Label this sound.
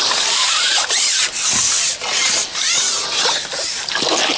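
fish splashing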